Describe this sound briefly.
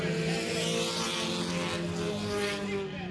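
Pure stock race car engines running at speed as several cars lap a paved short-track oval. It is a steady mix of engine notes whose pitch drifts slowly.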